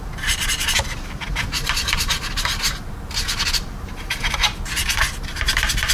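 A small paintbrush scrubbing over the surface of a plastic scale model, blending oil paint into the panel lines, together with fingers rubbing the plastic as it is held. It comes as a run of short, scratchy strokes, about one or two a second.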